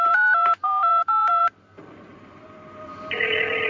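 Phone number being dialed: a quick run of about eight touch-tone keypad beeps in three groups. After a short lull, the ringing tone of the call going through starts about three seconds in.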